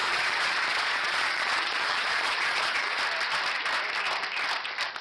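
Audience applauding, dying away near the end to a few last separate claps.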